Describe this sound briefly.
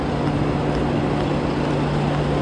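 Platform noise beside a standing KTX high-speed train: a steady rumble with a low hum. Scattered footsteps and suitcase wheels roll over the paving stones.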